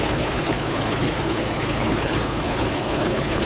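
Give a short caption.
Single-engine propeller aircraft's engine and propeller running steadily in cruise, heard from inside the cockpit.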